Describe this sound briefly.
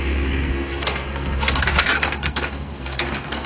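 Daewoo Solar 55V mini excavator's diesel engine running steadily while the machine tracks and pushes mud with its dozer blade.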